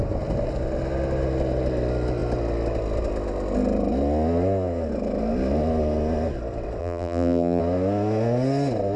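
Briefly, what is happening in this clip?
KTM EXC two-stroke dirt bike engine under hard riding, its pitch climbing and dropping again and again as the throttle is opened and shut and the gears change.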